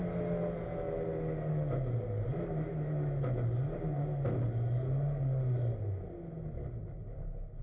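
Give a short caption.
Turbocharged Ford Focus race car engine heard from inside the cabin, running with a failed turbo.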